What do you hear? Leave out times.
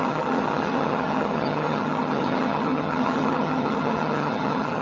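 Yamaha Jupiter MX 135 motorcycle underway at a steady cruise: loud, steady rush of wind over the handlebar-mounted camera microphone mixed with the engine's running note.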